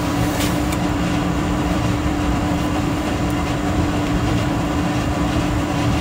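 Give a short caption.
Steady background hum and hiss with a constant low tone, even throughout; the glue work on the card makes no distinct sound.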